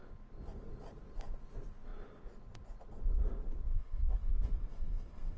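Pencil scratching on sketchbook paper in short, irregular strokes as hair details are filled in with a darker pencil, with a few soft low bumps from the hand on the page. A short hiss comes near the end.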